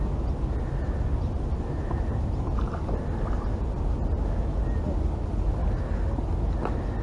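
Pondside outdoor ambience: a steady low rumble with faint chirps now and then, and one sharp click about six and a half seconds in.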